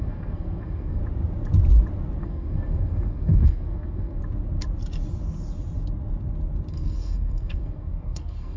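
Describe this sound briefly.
Steady low road and engine rumble inside a car's cabin while driving in traffic.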